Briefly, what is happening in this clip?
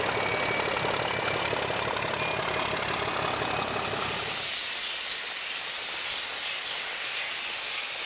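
Steam locomotives heard in several successive shots, with steam hissing loudly.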